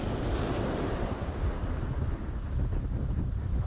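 Small waves breaking and washing up a sandy beach, with wind buffeting the microphone in a steady noise.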